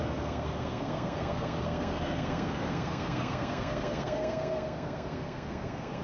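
Diesel engines of an intercity coach and a box truck running steadily at low speed as they pass close by, over general road traffic.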